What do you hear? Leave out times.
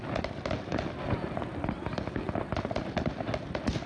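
Fireworks display.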